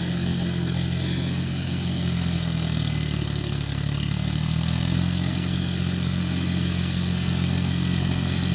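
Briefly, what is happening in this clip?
Powertrac Euro 45 Plus tractor's diesel engine running steadily while it pulls a rotary tiller through the soil.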